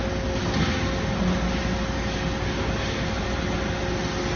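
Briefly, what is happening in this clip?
CNC press brake running with a steady mechanical hum and a faint whine.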